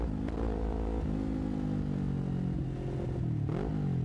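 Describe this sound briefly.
Kawasaki Ninja 400 parallel-twin engine through an Akrapovic full-system exhaust.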